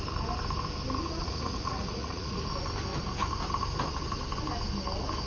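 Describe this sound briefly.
Dental suction running: a steady airy hiss with a faint high whine.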